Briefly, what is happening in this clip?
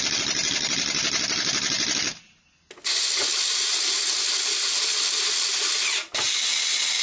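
Handheld electric screwdriver running as it drives screws into an oscilloscope's back case.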